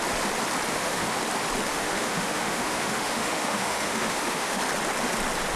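Small, shallow mountain creek running over a rocky riffle: a steady rush of water.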